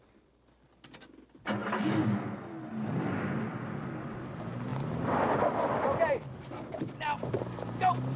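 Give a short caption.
Pickup truck engine revving with its wheels spinning as it is rocked to get free, together with a man's grunts of effort as he pushes.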